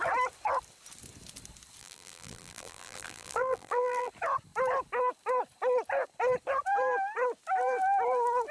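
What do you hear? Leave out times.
Beagles baying on a rabbit's track: a fast, steady run of short, pitched barks.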